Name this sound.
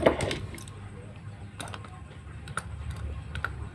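LED bulb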